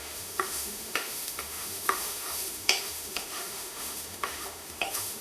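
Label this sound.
stirring pan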